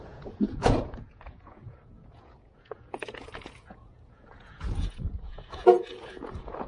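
Close handling noise, clicks and crinkles from a plastic water bottle held near the microphone. There is a sharp knock about half a second in and another about five and a half seconds in, with small scattered ticks between them.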